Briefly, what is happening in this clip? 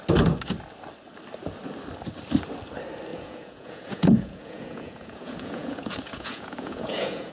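Firewood logs knocking against one another as they are handled and set down on a pile.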